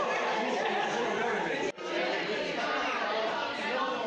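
A roomful of people chattering at once, many voices overlapping with no single speaker standing out. The sound breaks off for an instant about halfway through, then the chatter carries on.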